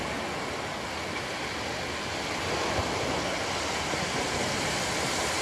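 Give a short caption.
Small waves breaking and washing up a flat sandy beach.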